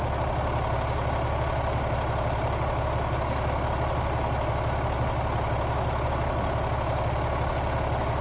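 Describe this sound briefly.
Caterpillar C13 inline-six diesel engine, a 2005 unit, idling steadily with no change in speed.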